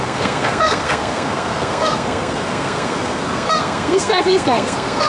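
Several short honking calls, coming singly and then in a quick cluster about four seconds in, over a steady background hiss.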